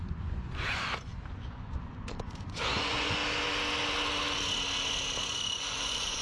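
Power drill boring into the ice of a frozen fountain basin. After a couple of brief noises and a few clicks, it starts about two and a half seconds in and runs at a steady speed as the bit grinds through the ice.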